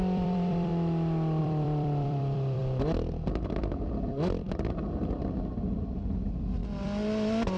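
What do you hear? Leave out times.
Ferrari 458 Italia's high-revving 4.5-litre V8, recorded at the exhaust tips of a Capristo exhaust with the valves open, driving under load.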